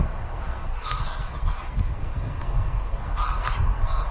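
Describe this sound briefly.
A flock of geese honking, with many short overlapping calls over a steady low rumble.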